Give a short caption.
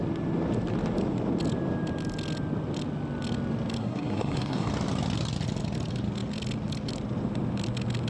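2016 Zero DSR electric motorcycle riding along a town road: steady wind and tyre noise with a faint high electric-motor whine whose pitch drifts with speed, and frequent small rattling ticks.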